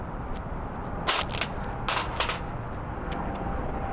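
Two quick volleys of sharp bangs, three or four cracks each, about a second apart, over a steady low wind rumble.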